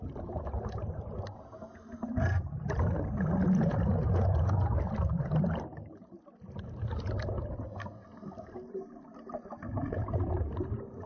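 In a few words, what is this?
air bubbles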